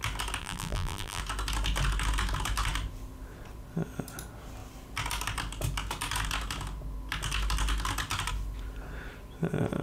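Typing on a computer keyboard: two runs of quick key clicks a few seconds each, with a pause of about two seconds between.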